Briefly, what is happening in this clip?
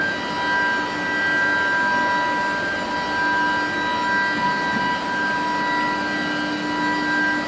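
Long-bar induction hardening and tempering line running: a steady high-pitched whine of several held tones over an even mechanical hum.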